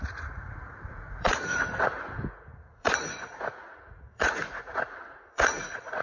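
Springfield XDM 9mm pistol firing four single shots at an unhurried pace, about 1.2 to 1.6 seconds apart. About half a second after each shot comes a fainter ringing clang, the sound of a steel target being hit.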